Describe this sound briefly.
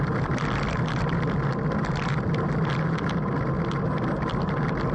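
Steady wind rush and tyre-on-road noise picked up by a camera mounted on a racing bicycle moving at about 17 mph, with a constant low hum.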